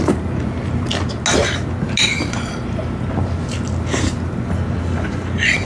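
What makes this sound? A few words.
spoon and bowl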